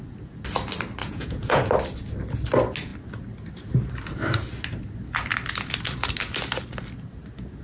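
Thin clear plastic dome lid prised off a plastic drink cup, crackling with a few sharp snaps. Then, a little past halfway, a quick run of crinkling as the foil sachets under it are handled.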